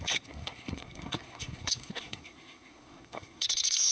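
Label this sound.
ratchet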